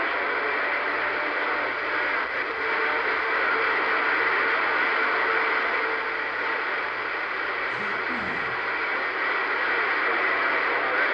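CB radio receiver static: a steady, loud rushing hiss on the open channel, with a faint low hum and a faint whistle underneath.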